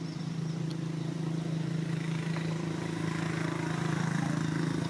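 A small engine running steadily off-screen: a low, even hum that grows a little louder through the second half.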